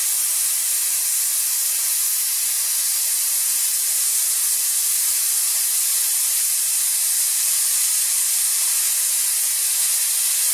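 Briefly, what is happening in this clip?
Eastwood Versa Cut 60 plasma cutter slowly cutting through 1 inch square steel bar stock, beyond its rated 7/8 inch. A few clicks and a steady hum come first.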